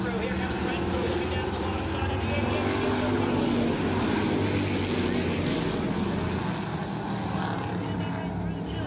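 A field of street stock race cars' engines running as they pass in a line, growing louder with a rising engine note through the middle before easing off. A voice can be heard underneath.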